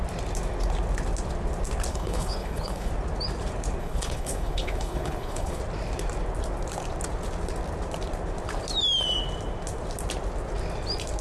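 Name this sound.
bird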